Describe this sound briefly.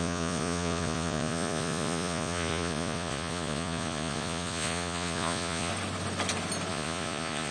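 A tracked excavator's diesel engine running steadily under hydraulic load while it loads sand into a dump truck, its pitch shifting a little. Several sharp metal knocks from the bucket are heard.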